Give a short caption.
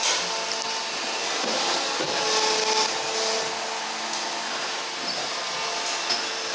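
Plastic injection moulding machine running: a steady mechanical hum with several held tones, spells of hiss and scattered clicks and knocks.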